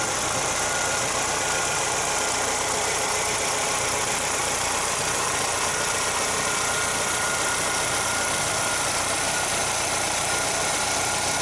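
Chevrolet Tornado pickup's engine idling steadily, heard up close under the open hood; the sound cuts off suddenly near the end.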